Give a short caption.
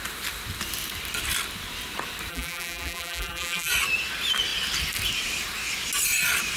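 Wheat parottas sizzling in oil on a large flat griddle, a steady hiss.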